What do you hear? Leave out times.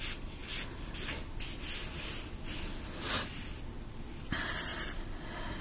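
Sharpie marker's felt tip scratching across paper in a quick run of short strokes, as lines and hatching are drawn.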